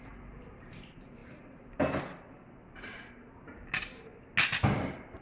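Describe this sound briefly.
Ceramic plates and stainless cutlery knocking and clinking as they are set down and moved on a table: a string of separate clinks.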